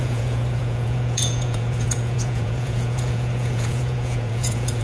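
Metal hand tools and small parts clinking as they are handled on a workbench: one sharp, ringing metallic clink about one and a half seconds in, then a few lighter clicks, over a steady low hum.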